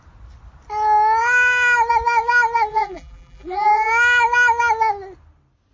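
Domestic cat giving two long meows, each about two seconds long with a short gap between, the pitch rising slightly and falling away at the end of each.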